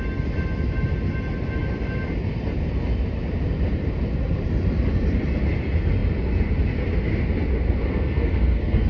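Railroad crossing's warning bell ringing, then stopping about two seconds in as the gates start to rise. Under it runs the steady rumble of the passed BNSF freight train moving away along the rails.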